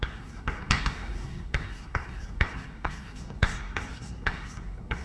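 Chalk writing on a chalkboard: a run of sharp taps, about two a second, each followed by a short scratch as the chalk strokes across the board.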